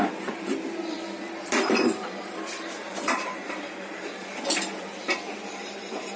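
Kitchen dishes and utensils clinking and clattering as they are handled and set down: about six separate knocks, the loudest a double knock about one and a half seconds in.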